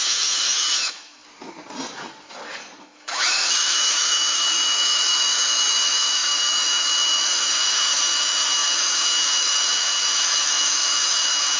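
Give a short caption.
Makita 18V cordless drill boring a 3/8-inch hole through a metal collar into the hydraulic press ram's adapter, running at a steady speed.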